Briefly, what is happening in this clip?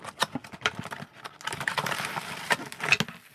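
A cardboard box being opened and a bubble-wrapped package pulled out of it.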